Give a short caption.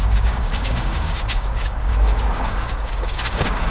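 Shuffling footsteps and handling noises.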